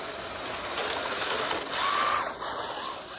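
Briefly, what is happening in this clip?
Mini 1/16-scale RC drift truck's small electric motor whining in throttle bursts, its pitch rising and falling, with the tyres scrubbing as it slides.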